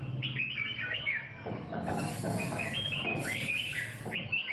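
Caged red-whiskered bulbuls singing: a rapid, continuous string of short chirping, whistled notes. Two stretches of rustling noise come in about two and three and a half seconds in.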